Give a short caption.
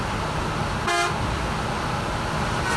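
Vehicle horn honking in short toots.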